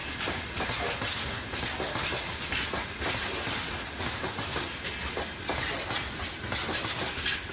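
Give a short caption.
Freight train's open gondola wagons rolling past close by: a steady loud rumble with a continual clatter of wheels over rail joints.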